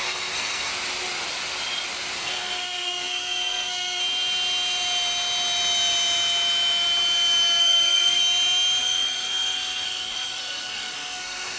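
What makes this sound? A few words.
router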